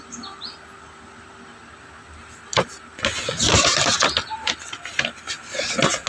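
Paper pages of a printed instruction booklet being turned by a gloved hand: rustling and crackling that starts about two and a half seconds in, is loudest about a second later, and dies away near the end.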